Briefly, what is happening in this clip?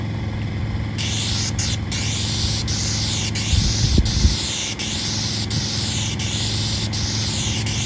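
Asphalt sealcoat spray rig running: a steady engine drone from the pump unit.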